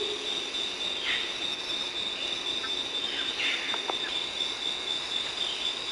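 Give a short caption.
Amazon rainforest insect chorus: a steady, fast-pulsing high trill throughout.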